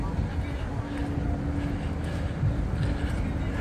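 Street ambience: a steady low rumble of nearby road traffic with a faint steady hum.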